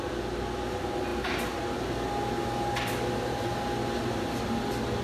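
Woodworking shop machinery running with a steady hum made of several tones, broken a few times by short hissy bursts about a second and a half apart.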